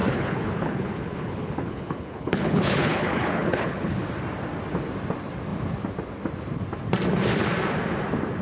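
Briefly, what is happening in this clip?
Aerial firework shells bursting during a professional fireworks display.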